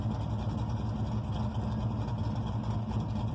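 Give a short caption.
Chevrolet Camaro Z28's LS1 V8 idling steadily, heard close to its exhaust pipe under the car.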